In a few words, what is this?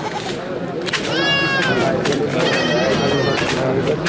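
animal calls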